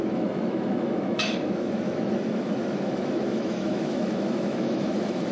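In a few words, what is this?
hammer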